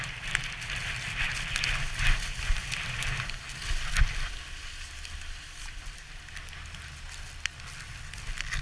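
Wooden sledge runners hissing and scraping over snow at speed, over a low rumble of wind on the microphone, with scattered small knocks and two louder jolts as the sledge hits bumps about two and three and a half seconds in.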